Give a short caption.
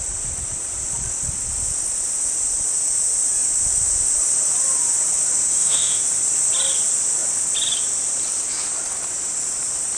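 Steady, high-pitched buzzing chorus of insects.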